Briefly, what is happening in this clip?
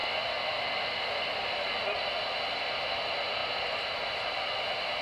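Steady hiss of static from a CB radio's speaker on an AM channel, heard between transmissions.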